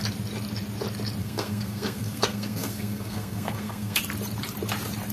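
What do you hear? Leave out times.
Close-miked eating of chicken curry and rice: wet chewing with scattered sharp mouth clicks and smacks, and squishing as fingers mix rice and gravy on a steel plate, over a steady low hum.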